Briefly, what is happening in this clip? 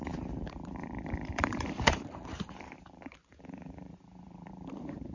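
Tabby kitten purring steadily while being stroked.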